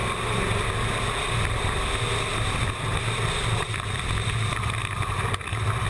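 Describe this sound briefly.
Stock car engine running hard at lap speed, heard from inside the car: a loud, steady drone with small rises and dips through the turns, with wind and road noise over it.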